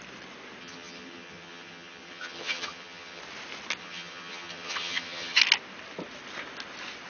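Scattered soft rustles and scratches of border collie puppies' paws shuffling over a fabric blanket and paving, the loudest a brief crackly rustle about five and a half seconds in, over a steady faint hiss.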